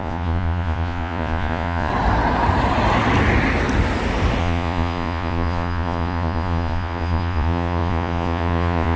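City street traffic noise: a steady low rumble, with a vehicle passing close by that swells and fades about two and a half to three and a half seconds in.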